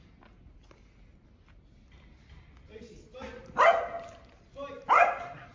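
A kelpie working dog barking: two short, loud barks about three and a half and four and a half seconds in.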